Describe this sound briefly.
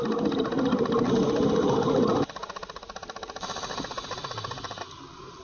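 Underwater sound heard through a camera housing.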